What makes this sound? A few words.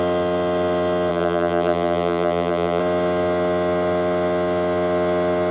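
air compressor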